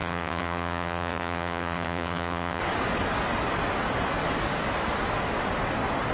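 Landslide: loose rock and gravel pouring down a mountain slope, a steady loud rushing rumble with no single impacts standing out.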